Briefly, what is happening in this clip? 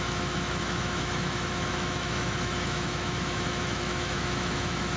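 Combine harvester cutting canola: the engine and threshing machinery run steadily.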